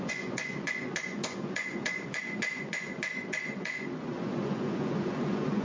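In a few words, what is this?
hammer on anvil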